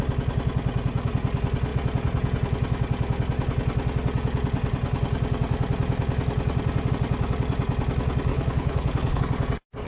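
A small engine running steadily close by, with a rapid, even chugging beat. The sound cuts out for a moment near the end and then resumes.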